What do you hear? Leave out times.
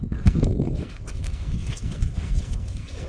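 Single-cylinder four-stroke engine of a Yamaha Raptor 700R ATV idling with a fast, even low thumping.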